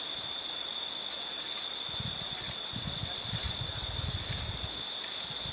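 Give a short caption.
Crickets chirping in a steady, continuous high trill.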